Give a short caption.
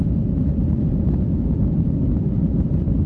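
Cabin noise of a Boeing 737-800 during its takeoff roll, heard inside the cabin over the wing: its two CFM56-7B engines run at steady high power over the low rumble of the roll, and a faint engine whine slowly rises in pitch.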